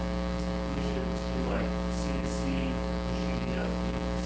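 Steady electrical mains hum with faint, distant speech over it: an audience member asking a question away from the microphone.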